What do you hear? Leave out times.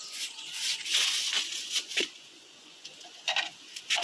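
A paintbrush scrubbing varnish onto a textured mortar faux-wood surface, in quick, repeated scratchy back-and-forth strokes.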